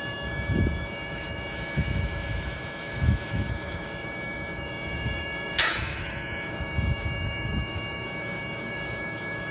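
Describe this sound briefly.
Steady machine hum with several high steady tones from the vacuum-pump and leak-detector setup.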